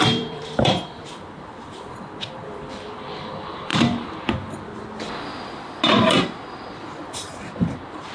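Aluminium manty steamer tiers and lid clanking against the pot as they are set in place: sharp metal knocks with brief ringing, two near the start, two about four seconds in, and the loudest pair about six seconds in.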